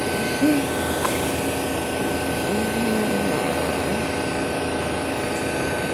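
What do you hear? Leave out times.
Steady mechanical hum with a thin, high, constant whine.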